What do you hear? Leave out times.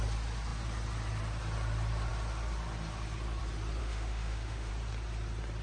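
Mercury outboard motor running steadily as the boat moves through the water, a low, even hum. Late on, the engine note changes and climbs in pitch as it speeds up.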